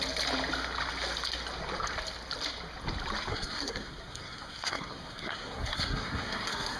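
Kayak paddling: the paddle blades dip and lift, with irregular small splashes and water dripping, over a light low rumble of wind on the microphone.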